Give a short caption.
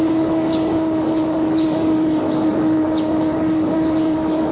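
Homemade electric radio-control airplane's motor and propeller running in flight on a 3-cell LiPo battery: a steady buzzing drone whose pitch drops slightly and comes back up a few times as the throttle changes.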